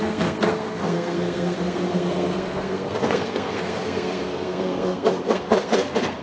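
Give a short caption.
Dallara GP3 race cars' V6 engines running at racing speed.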